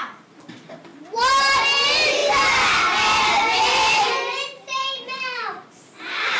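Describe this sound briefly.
Young children's voices.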